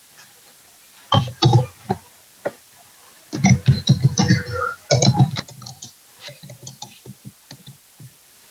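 Computer keyboard keys clicking as someone types: two quick bursts of keystrokes, then lighter, sparser taps that stop shortly before the end.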